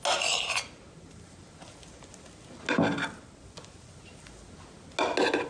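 Spoon scraping and clinking against ceramic dishes while scooping and spreading mascarpone cream, three short scrapes about two to three seconds apart.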